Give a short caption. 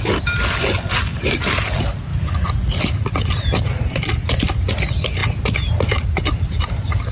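A homemade digging blade forged from flattened steel rebar scraping and chopping into loose, dry soil.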